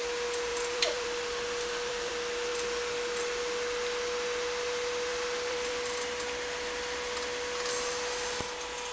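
A machine running steadily: an even hiss with a constant high hum.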